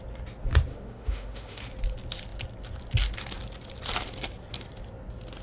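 Foil wrapper of a 2015-16 Fleer Showcase hockey card pack crinkling and tearing as it is opened, in a run of short crackles that is busiest in the middle.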